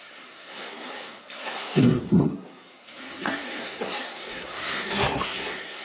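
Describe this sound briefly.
Porcelain toilet bowl being set down and shifted on a bare concrete floor: scattered scrapes and knocks.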